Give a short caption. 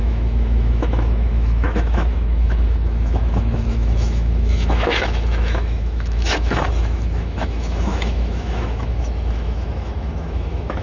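Skateboard on concrete: the low rumble of the wheels rolling, broken by sharp clacks of the board hitting the ground during tricks.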